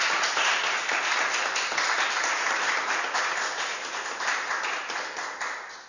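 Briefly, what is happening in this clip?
An audience applauding with many hands clapping.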